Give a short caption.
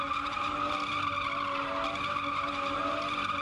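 BMW saloon doing donuts with its rear tyres spinning and squealing.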